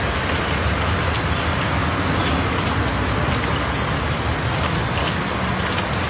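Pileated woodpecker chiselling into a rotted tree trunk: irregular light knocks and chips of wood as it digs out a cavity, over a steady low rumble and a faint steady high insect hum.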